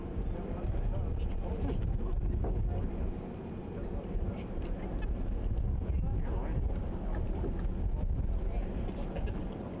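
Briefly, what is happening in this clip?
Steady low rumble of wind on an outdoor microphone, with faint voices murmuring underneath.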